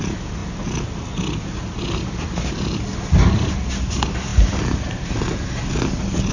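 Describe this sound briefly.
A domestic cat purring steadily, close to the microphone.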